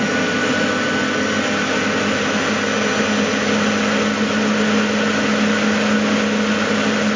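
Flowbench motors running steadily at test speed, a loud, even rush of air drawn through the intake port of a stage 4 ported classic Mini Cooper cylinder head, with a steady motor hum underneath.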